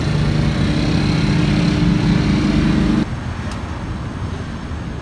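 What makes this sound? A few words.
road traffic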